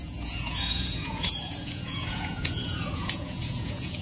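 Small kitchen knife scraping and trimming the ridged skin of a bitter gourd, a few separate strokes, with high calls gliding in pitch in the background.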